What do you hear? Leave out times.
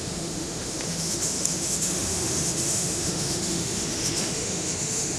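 Steady outdoor background noise: a low rumble under a high, even hiss, with a few faint clicks.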